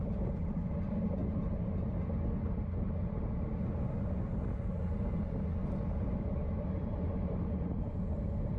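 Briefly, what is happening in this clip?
Steady wind rush on a bike-mounted camera's microphone at racing speed, about 26–28 mph, mixed with tyre noise on the road surface.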